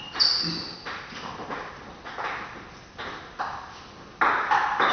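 Table tennis ball clicking off bats and the table: sharp ticks about every half second at first, thinning out mid-way, then coming quickly again as a new rally starts near the end.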